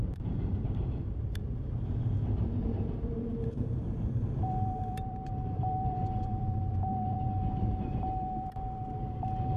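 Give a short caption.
Double-stack intermodal freight train passing close by, heard from inside a car: a steady low rumble of wheels on rail with a few sharp clicks.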